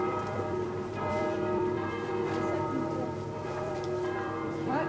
l'isle sur la sorgue, rue carnot, market and church bells
At the weekly market. The sound of the noon bells of the nearby old church and the market scene in one of the villages narrow roads.
international village scapes - topographic field recordings and social ambiences